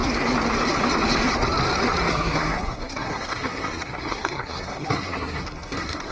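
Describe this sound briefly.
Homemade electric dirt bike being ridden off-road: a steady hum from the electric motor and drivetrain over the rolling noise of the tyres on a dirt trail.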